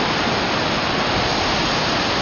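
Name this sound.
waterfall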